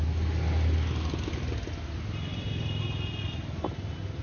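Passing road traffic: a vehicle engine's low rumble that swells to its loudest about a second in and then eases. A brief high, steady tone sounds just past halfway.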